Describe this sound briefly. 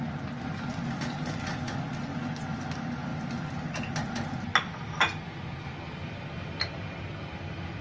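A steady low machine hum from a running kitchen appliance.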